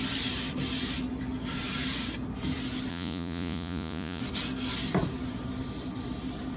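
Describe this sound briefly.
A hand and cloth rubbing oil into a hardwood cutting board, a soft scratchy rubbing over a steady low hum.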